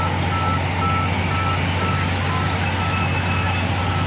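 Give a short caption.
Large band sawmill headrig running steadily as a log is sawn on its carriage: a constant low machine hum under an even rush of saw and motor noise.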